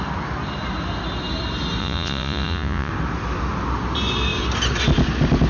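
Kawasaki Ninja 300 parallel-twin engine running through a newly fitted aftermarket exhaust, a steady low note at first. About five seconds in it turns much louder, with a fast regular pulsing of about five beats a second.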